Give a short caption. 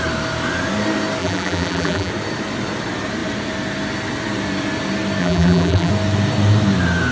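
Bagless upright vacuum cleaner running steadily as it is pushed back and forth over an area rug.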